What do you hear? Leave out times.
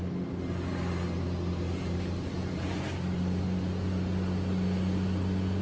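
Shacman F3000 heavy truck's diesel engine running steadily on the road, heard from inside the cab.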